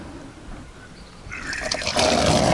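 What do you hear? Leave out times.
Water from an outdoor tap running into a plastic bucket as it fills.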